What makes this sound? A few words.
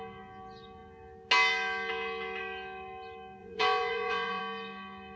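church bell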